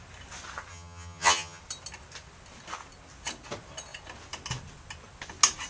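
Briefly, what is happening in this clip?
Small metallic clicks, taps and scrapes of a screwdriver working on a rear drum brake assembly, its shoes and wheel cylinder, irregular and scattered, over a steady low hum.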